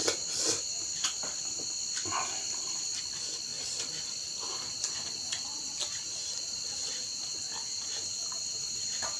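Steady high chirring of crickets, with scattered soft clicks and crunches of raw vegetables being picked up from a stone mortar and eaten.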